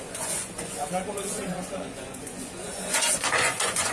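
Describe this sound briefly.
Cables and connectors being handled and fitted inside a desktop PC case: rustling.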